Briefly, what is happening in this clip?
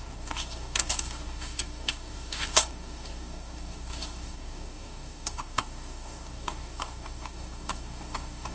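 Irregular small clicks and ticks of a precision screwdriver turning screws into a DJI Mini SE drone's plastic body, with a few louder knocks.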